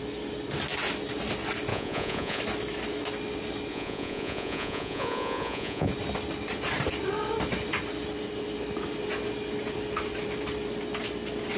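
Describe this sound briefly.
Hairless cats mewing.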